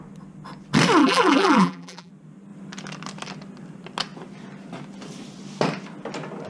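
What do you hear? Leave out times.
Air impact wrench hammering on the lower ball joint nut in several short bursts.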